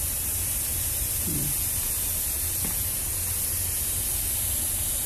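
Steady hiss with a low hum underneath and no distinct event, apart from a faint short click about three seconds in.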